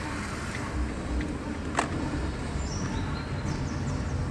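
Steady low rumble of a car heard from inside the cabin, with one sharp click about two seconds in and a few faint high chirps in the second half.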